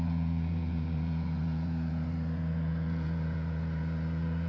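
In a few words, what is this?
tractor mower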